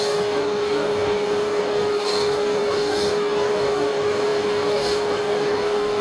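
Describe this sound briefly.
Barge unloading machinery running with a steady hum and one constant tone, over a haze of noise.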